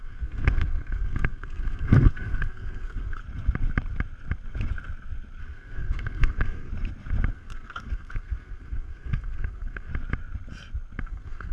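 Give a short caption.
Mountain bike ridden fast down a rough dirt trail: wind rushing over the camera microphone, with a constant rumble and many quick knocks and rattles as the bike jolts over roots and rocks.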